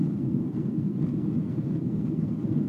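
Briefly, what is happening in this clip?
Steady low cabin roar of a Boeing 777-300ER in its climb, heard inside the cabin by the wing: the GE90 engines and rushing airflow. It holds even, with no change in pitch or level.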